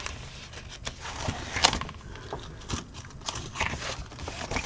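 Paper pages of a disc-bound planner being turned and handled by hand: a few short, irregular rustles and taps, the sharpest about two seconds in.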